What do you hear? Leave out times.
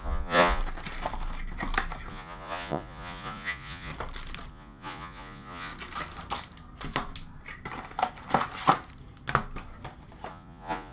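Plastic wrapping and foil card packs crinkling and rustling as hands unwrap and open a hockey card box and pull out the packs, with irregular sharp clicks and taps.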